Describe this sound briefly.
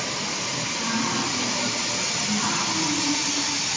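Tokyu Ikegami Line electric train pulling in along an underground station platform and slowing to a stop, with a low running rumble.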